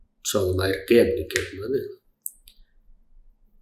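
A man lecturing in Tamil speaks for about two seconds and then breaks off. A few faint clicks follow in the pause.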